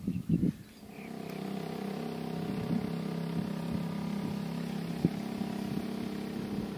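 A few short knocks, then from about a second in a motor engine running at a steady pitch.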